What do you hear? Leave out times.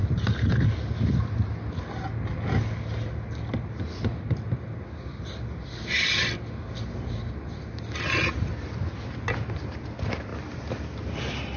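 Cement mortar being scraped and packed by hand against a stone kerb, with scattered light taps and knocks.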